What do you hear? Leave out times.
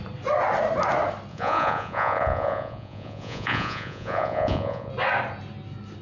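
Neighbours' dogs barking repeatedly in short, irregular barks, with a few soft knocks of a knife on a wooden cutting board as tomatoes are sliced.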